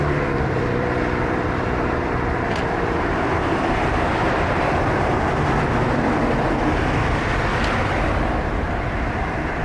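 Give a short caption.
Electric train running on the track: a steady noise of wheels and running gear.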